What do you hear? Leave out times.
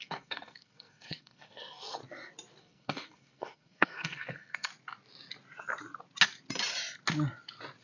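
Spoons clicking and scraping on plastic plates, with chewing, as two people eat noodles.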